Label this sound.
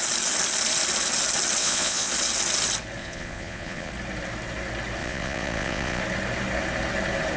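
washing machine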